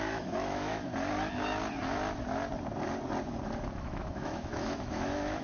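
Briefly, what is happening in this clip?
Can-Am Outlander 800R ATV's Rotax V-twin engine, breathing through an HMF slip-on exhaust, being ridden hard: the engine note rises and falls again and again with the throttle.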